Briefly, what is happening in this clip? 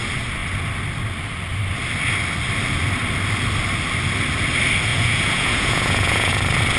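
Wind rushing over a skydiver's camera microphone during a fast descent, loud and steady.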